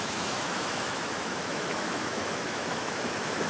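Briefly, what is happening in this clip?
Fast, muddy floodwater rushing over rocks in a creek carrying the overflow from a spilling reservoir: a steady, unbroken rush of water.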